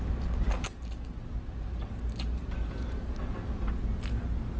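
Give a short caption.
Close-miked eating of spicy stir-fried instant noodles.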